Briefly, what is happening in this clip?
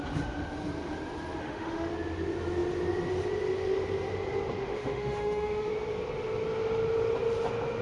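Seibu 2000 series electric train under way, its traction motors whining in several tones that rise steadily in pitch as the train gathers speed, over the rumble of the wheels.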